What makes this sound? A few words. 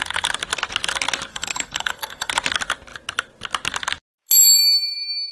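keyboard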